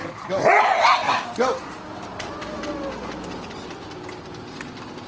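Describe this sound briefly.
Dogs barking and yipping in play.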